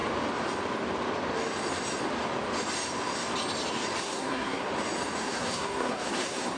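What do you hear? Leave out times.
Freight train of tank cars rolling steadily past: a continuous rush of steel wheels on rail, with a thin steady whine of wheel squeal and scattered clicks.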